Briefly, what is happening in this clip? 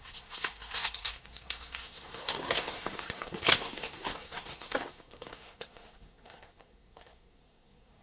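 Crinkling and rustling of plastic-wrapped packets and a folded paper collector's checklist being pulled from a toy surprise ball and unfolded by hand.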